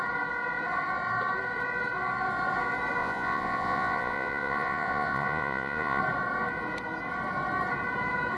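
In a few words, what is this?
ambulance siren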